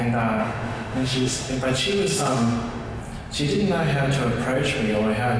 neoscenes: Talking Blak - Tony Birch - neoscenes: Talking Blak - Vernon Ah Kee